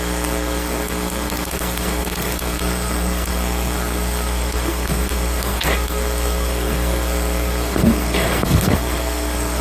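Steady electrical mains hum with many overtones, and a few faint, scattered clicks and knocks over it.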